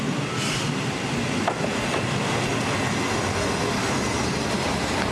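Watarase Keikoku Railway diesel railcar running past close by, its wheels rolling on the rails with a steady low noise. There is a short burst of high hiss near the start and a single click a little later.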